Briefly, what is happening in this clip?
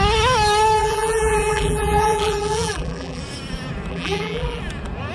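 Traxxas Slayer's TRX 3.3 nitro two-stroke engine revving hard.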